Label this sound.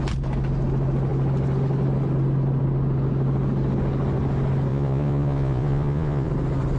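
helicopter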